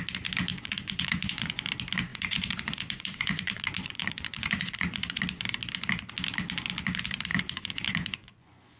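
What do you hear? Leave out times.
Fast touch-typing on a KBDFans Tiger Lite mechanical keyboard, an unfoamed plastic-case board with lubed and filmed Alpaca V2 linear switches and GMK ABS keycaps. It is a steady stream of keystrokes at about 115 words a minute.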